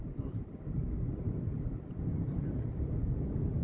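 Steady low rumble of a car driving at speed on a highway, road and engine noise heard from inside the car.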